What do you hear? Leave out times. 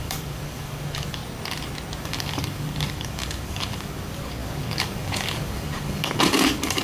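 Red non-magnetic Skewb puzzle being turned by hand, its plastic pieces clicking and clacking in quick bursts of turns.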